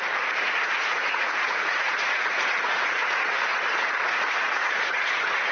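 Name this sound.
audience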